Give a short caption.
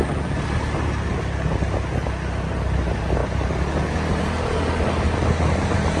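Busy city street traffic: the steady running of car and motorbike engines with road noise.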